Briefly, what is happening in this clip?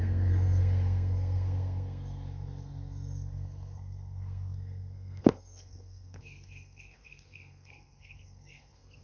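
Small birds calling outdoors: repeated short high chirps and a brief run of quick repeated notes.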